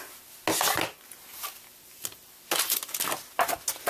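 Paper craft materials being handled on a cutting mat: two sharp taps about a second in, then rustling and light clicking near the end.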